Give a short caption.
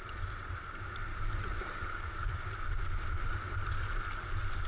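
Sea kayak paddled through choppy water: waves splashing against the hull and wind rumbling on the microphone, with a steady hiss of moving water.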